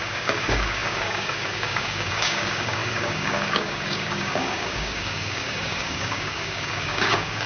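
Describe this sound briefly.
Marinated chicken pieces deep-frying in hot ghee in a wok, a steady sizzle and bubbling.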